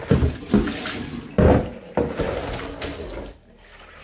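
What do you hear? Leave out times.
Kitchen tap running into a plastic bowl in a steel sink as soaked black-eyed beans are tipped in from a metal bowl and washed by hand to float off their skins.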